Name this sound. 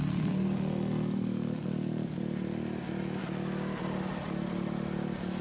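jet engine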